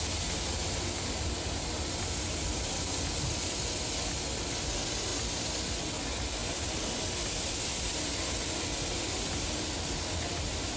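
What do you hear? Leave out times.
Chicken pieces sizzling on a grill grate: a steady hiss with a low rumble underneath.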